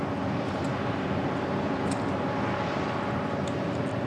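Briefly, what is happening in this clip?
HAL Tejas fighter's General Electric F404-IN20 afterburning turbofan running at takeoff power during the takeoff roll: a steady jet noise with several held tones through it.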